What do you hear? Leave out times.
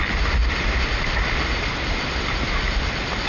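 Low wind rumble on the microphone aboard a small inflatable boat.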